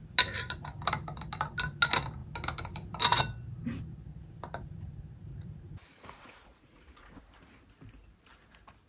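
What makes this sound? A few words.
glass jar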